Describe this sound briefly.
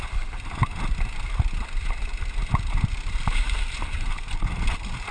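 Riding noise of a Scott Scale RC 29 hardtail mountain bike descending a rough dirt trail: rattles, clicks and knocks from the bike over the ground, with wind rumbling on the microphone.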